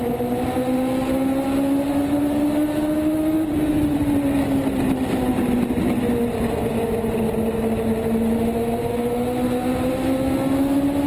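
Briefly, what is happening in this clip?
A small oval-track race car's engine, heard from on board at full racing speed.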